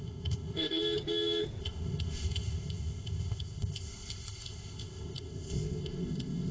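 Vehicle horn honking: a short beep right at the start, then two quick beeps about half a second in. Under it runs the steady low rumble of engine and road noise inside a moving car, which swells a little near the end.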